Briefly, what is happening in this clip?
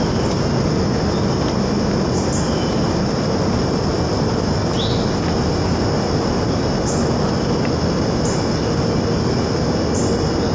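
Steady high-pitched insect trilling from the woods, with scattered short high chirps, over a constant hiss.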